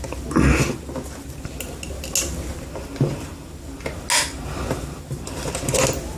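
A few sharp clicks from a plug being pushed into a wall socket and the socket switch flipped on, powering up a repaired LED ceiling panel light for a test, with a soft rustle of handling about half a second in; the sharpest click falls just past the middle.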